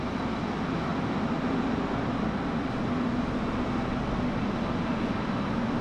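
Steady loud machinery noise in a powder-coating plant: an even, unbroken rushing with a low hum underneath.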